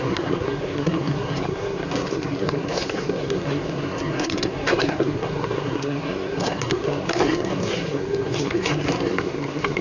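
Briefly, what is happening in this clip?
A steady mechanical hum.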